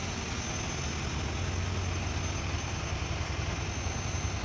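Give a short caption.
Steady drone of a cargo ship's running engine-room machinery, heard inside the engine control room: a strong low hum with a thin, steady high whine above it.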